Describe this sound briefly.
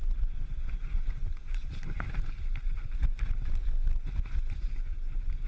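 Mountain bike descending a rough, stony track: wind rumbling steadily on the rider-mounted camera's microphone, with frequent rattles and knocks as the bike runs over stones.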